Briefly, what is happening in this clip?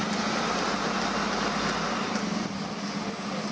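Traffic and bus noise heard from the open top deck of a sightseeing bus.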